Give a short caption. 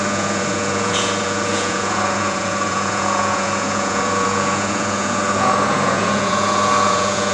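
Small electric motor running steadily at about 1200 rpm, a constant hum with a steady whine.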